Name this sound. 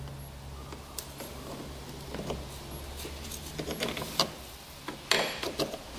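hand tools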